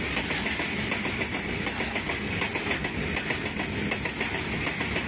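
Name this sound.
freight train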